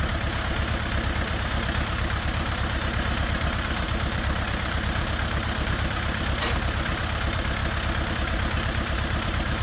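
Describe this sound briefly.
Small farm tractor's engine running at a steady speed, driving a trailed round-bale wrapper through its PTO shaft while the bale turns in its film.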